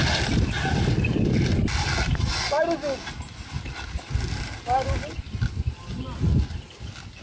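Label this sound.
human voice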